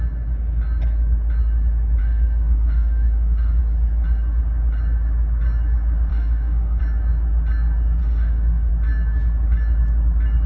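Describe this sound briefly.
Diesel locomotives of a slow-moving freight train rumbling low as they approach.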